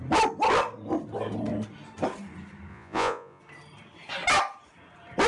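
Pet dog barking: a string of loud, sharp barks at uneven intervals, two of them in a quick pair about half a second in.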